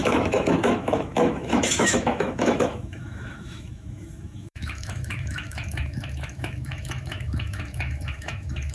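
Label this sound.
cat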